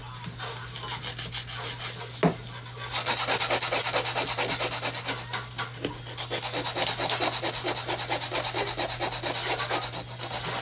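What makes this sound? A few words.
nail buffer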